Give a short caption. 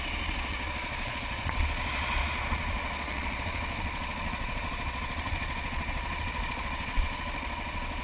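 Kawasaki KLR 650 single-cylinder engine idling steadily.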